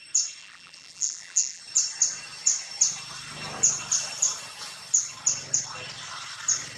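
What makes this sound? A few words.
bird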